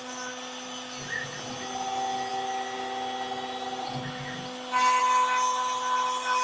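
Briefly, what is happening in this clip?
The Stepcraft M1000 CNC router's 1 kW milling motor runs with a steady whine while a surfacing bit face-mills the top of a wooden panel in back-and-forth passes.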